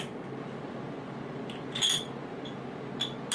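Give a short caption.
Scattered metal clinks and clicks of a spark plug socket and spark plug being worked into the finned aluminium cylinder head of a Yamaha Towny moped engine by hand.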